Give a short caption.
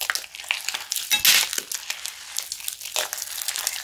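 Wet slime mixed with plastic bag pieces and small balls being kneaded and squeezed by hand: irregular crinkling and crackling with wet squelches, and a few louder snaps.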